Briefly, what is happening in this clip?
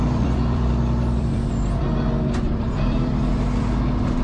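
Diesel engine of a John Deere wheel loader running under load as the bucket digs into a snow pile and lifts, its pitch stepping up and down a few times.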